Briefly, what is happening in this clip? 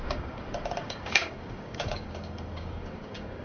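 Wrought-iron gate and its box lock rattled by hand.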